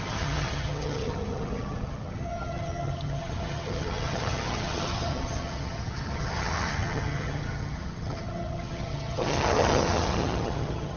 Dover, Kent, UK - Buoys in Dover Port
Metal buoys being struck by waves, some construction work going on in background.
October 2012